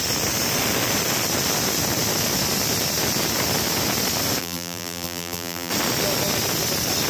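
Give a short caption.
Compressed air hissing steadily out of the air compressor tank's opened drain cock, letting out the pressure built up to the automatic cut-off.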